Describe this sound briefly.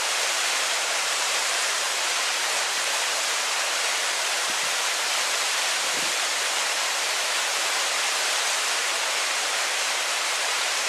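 Shallow river running over a bed of stones and rocks: a steady, unbroken rush of water.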